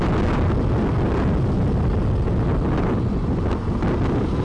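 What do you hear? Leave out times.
Wind rushing over the microphone of a helmet camera on a motorcycle at road speed, with the bike's running and road noise underneath.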